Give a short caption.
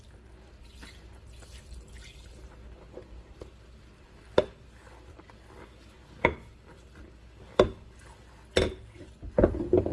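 Dishwashing in a stainless-steel sink full of suds: a tap runs steadily while rubber-gloved hands scrub a ceramic plate with a mesh scrubber.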